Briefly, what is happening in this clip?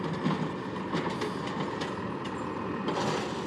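Peterbilt 320 garbage truck with an Amrep automated side-loader working carts: the truck's engine runs steadily and picks up as it drives off.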